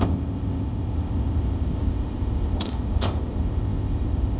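Small plastic clicks from handling a lip tint bottle and its cap: a couple right at the start, then two sharp clicks about half a second apart around three seconds in, over a low steady hum.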